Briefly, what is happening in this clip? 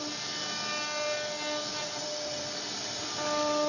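CNC router spindle running and carving a wooden door panel.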